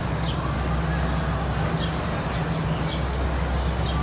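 Busy open-air ambience: a steady low hum under a wash of faint distant voices, with a few short high chirps.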